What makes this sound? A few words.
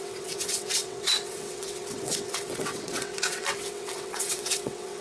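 picture frame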